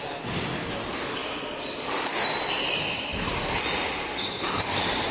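Squash rally: the ball smacking off racquets and the court walls, with shoes squeaking in short high chirps on the wooden floor.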